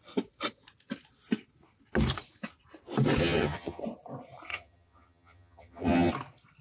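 Handling noise around a styrofoam fish box: irregular sharp clicks and knocks with a few short scraping rustles, the loudest knock about two seconds in.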